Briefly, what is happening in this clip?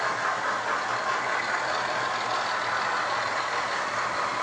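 Model railway trains running on the layout's track: a steady whirring rattle of small electric motors and metal wheels on rails.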